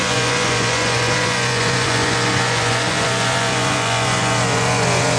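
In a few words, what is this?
tractor engine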